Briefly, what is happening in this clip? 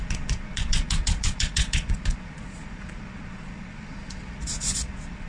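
A small foam sponge dabbed quickly onto tiny model signs: two runs of rapid light taps and scratchy dabs with soft knocks.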